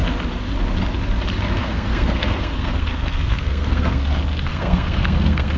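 Mountain bike tyres rolling over a loose dirt-and-gravel road: a steady crunching hiss with many small pops of grit and stones. Wind rumbles on the camera microphone.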